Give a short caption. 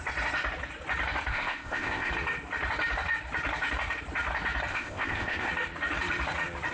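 A long freight train of tank and covered wagons rolling past close by. The wheels click over the rail joints at a steady rhythm above a continuous rumble, with a thin high ringing tone.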